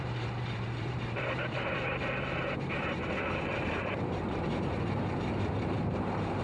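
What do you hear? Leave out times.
A vehicle driving on a dirt road.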